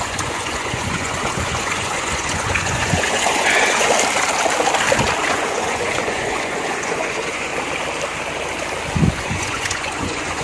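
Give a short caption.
Shallow stream of clear water running and trickling over rocks.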